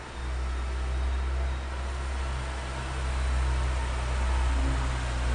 Underground carpark atmosphere underneath the Kaunas bus station. Cars driving around, a radio, and other sounds. Recorded with ZOOM H5.